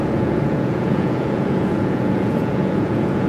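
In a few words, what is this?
background hum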